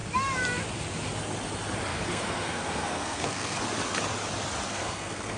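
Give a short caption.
Surf washing onto the beach with wind on the microphone, over a steady low motor drone from jet skis and a towing boat offshore.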